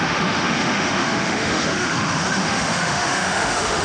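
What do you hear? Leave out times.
Jet engines of a Boeing 757-224 on final approach: a steady jet rumble with faint whine tones that grows gradually louder as the airliner nears.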